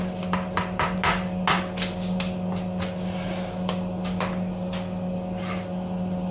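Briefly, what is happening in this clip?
A fork pricking puff-pastry squares on a parchment-lined baking tray.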